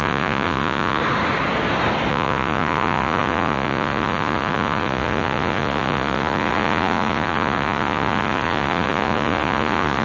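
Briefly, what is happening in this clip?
Steady city road traffic, cars and double-decker buses passing on a multi-lane street, blending into an even, unbroken noise.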